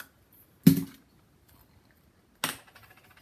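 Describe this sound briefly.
Crafting handling sounds: a small cardboard box and a glue bottle clicking and knocking against the work table. Light clicks come first.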